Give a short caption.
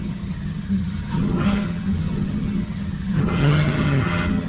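Honda Civic FN2 Type R's 2.0-litre four-cylinder engine running at idle, with a few short revs. The owner reckons a remaining noise in it is a pulley bearing.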